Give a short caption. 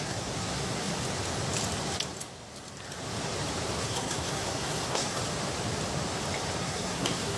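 Steady rushing hiss, with a few faint clinks of metal climbing gear racked on a harness.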